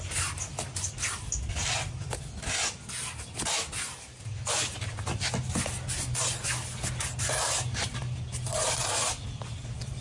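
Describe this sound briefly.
Steel bricklaying trowel scraping and slapping wet mortar: scooping it from a bucket, spreading it on hollow clay bricks and tapping the bricks into place, in irregular short scrapes and knocks.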